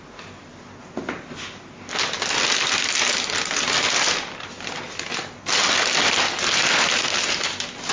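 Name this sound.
plastic bag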